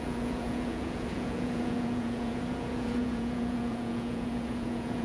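A ship's engine-room machinery running: a steady drone of noise with a constant hum that does not change.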